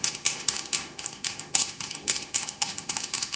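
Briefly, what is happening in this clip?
Small stainless-steel socket-head cap screws being unscrewed from a check valve's bolted cover, giving runs of rapid light metallic ticking and clinking.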